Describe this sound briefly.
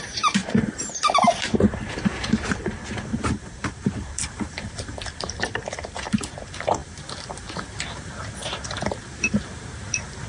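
A black poodle whines in high, thin tones.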